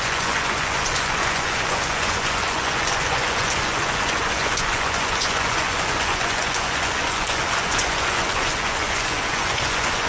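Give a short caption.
Steady rain: an even hiss of many drops, with scattered sharper ticks of single drops landing.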